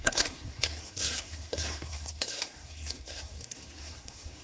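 A metal ladle stirring shrimp and mushrooms in a pan, with irregular clicks and scrapes of metal on metal over a steady low rumble.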